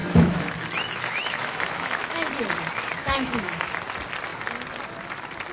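Audience applauding and cheering after a jazz number ends, with two rising-and-falling whistles about a second in and scattered shouts. A sharp thump sounds just after the start.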